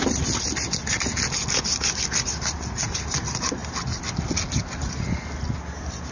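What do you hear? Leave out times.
A knife sawing through a striped bass's neck bone to take the head off: a rapid run of short rasping strokes. The neck bone is brutal going.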